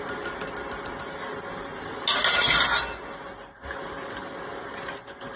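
A short, loud clatter of kitchenware about two seconds in, lasting under a second, amid faint scraping and ticking of a wooden spoon stirring risotto in a steel pot.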